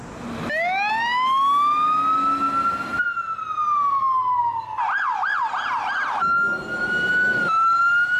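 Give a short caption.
Fire truck siren sounding through traffic noise, wailing faintly up and down.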